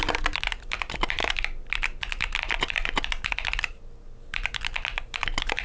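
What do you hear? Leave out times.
Continuous typing on a GK68XS 65% wireless keyboard with Akko CS Blue tactile switches and Akko ASA keycaps. It is first in stock form, and later has PE foam and StP 5k damping added.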